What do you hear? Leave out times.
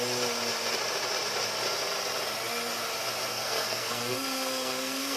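Electric countertop blender running, grinding a thick chili and tomato paste; its motor pitch wavers up and down as the load shifts.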